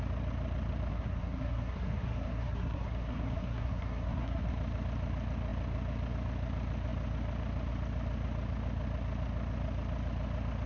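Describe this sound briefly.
Steady low drone of an idling engine.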